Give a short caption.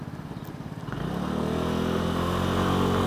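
125cc scooter engine ticking over with a low, even pulse.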